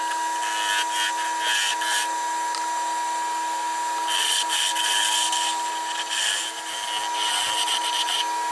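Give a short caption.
Wood lathe motor running with a steady whine while a gouge cuts the spinning wooden bowl blank in hissing, scraping stretches.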